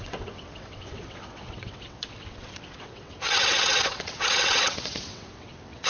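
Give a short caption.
Airsoft electric guns firing full-auto in five bursts.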